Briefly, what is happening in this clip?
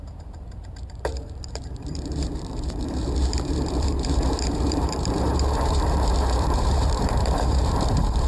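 Car engine and tyre noise heard from inside the cabin.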